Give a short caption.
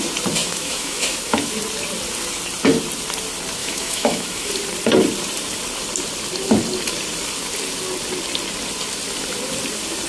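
Battered fermented-cassava fritters sizzling steadily in hot oil in a frying pan, with a spatula tapping and scraping against the pan now and then as they are moved and turned.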